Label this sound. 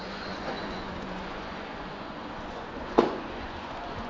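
street traffic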